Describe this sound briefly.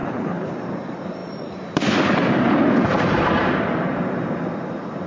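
Aerial firework shells bursting in a display.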